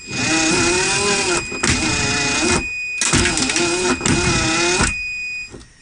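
Electric drive of an RC Mercedes dump truck spinning its wheels in the air in two bursts, whining with a wavering pitch and broken by a few sharp clicks as the drivetrain jumps and locks up. The clicks are the sign of a broken differential with stripped gear teeth.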